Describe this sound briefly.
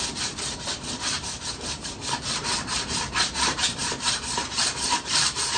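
Hand filing with a small triangular file along the dovetail edge of a sled's quick-change runner.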